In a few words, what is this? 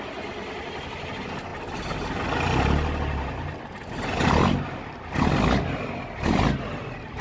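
truck engine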